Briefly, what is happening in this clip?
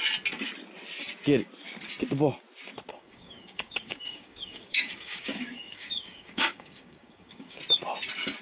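Scattered knocks, scuffs and clatter as a young pit bull scrambles against plastic patio chairs and a glass table.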